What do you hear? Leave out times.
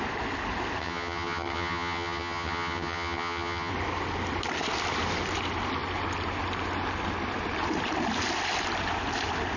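Shallow river water flowing steadily over rocks.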